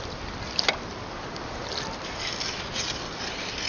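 Steady wash of shallow surf and wind on the microphone, with one short sharp tick about a second in and light splashing of water around the feet later on.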